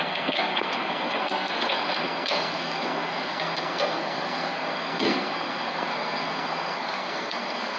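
Scattered light clicks and knocks from a vending machine's buttons and mechanism while a purchase is made, over a steady background hum, with a heavier knock about five seconds in.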